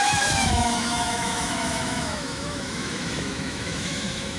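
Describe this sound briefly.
Racing quadcopter motors whining, their pitch gliding up and down as the throttle changes and the quad flies past.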